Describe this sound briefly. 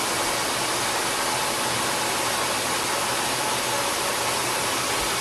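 Loud, steady hiss-like noise with a faint low hum, from a demo video's soundtrack played from a laptop through the hall's speakers.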